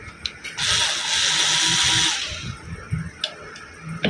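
Ceiling fan motor casing being handled on the workbench during reassembly: two light clicks, then a steady hissing rush about a second and a half long, then a few soft knocks.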